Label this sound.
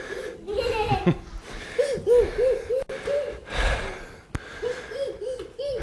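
laughter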